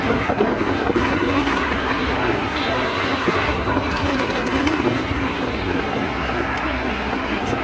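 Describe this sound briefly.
Auto-rickshaw engine running, with road and wind noise from inside its open cab as it drives through traffic.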